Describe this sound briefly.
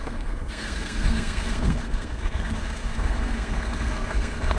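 Wind rumbling on the microphone, a continuous low buffeting, with a faint steady hum underneath and a few light knocks.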